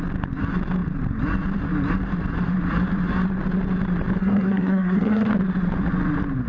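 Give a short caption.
Losi DBXL 1/5-scale buggy's 29cc two-stroke petrol engine running hard, heard from a camera mounted on the buggy, its pitch rising and falling with the throttle.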